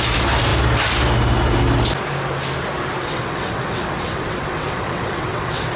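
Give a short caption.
Steady low rumble of a gas stove burner under a tortilla warming in a nonstick pan, with a few light ticks.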